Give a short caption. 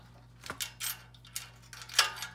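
Keys jangling and metal clicking and rattling as a key is worked in the lock on the lid of a coin-operated candy vending machine.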